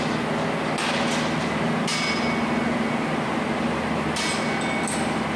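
Cable machine weight stack being changed for a drop set: four sharp metal clinks of the plates and the selector pin, the loudest about a second in, over a steady hum of gym ventilation fans.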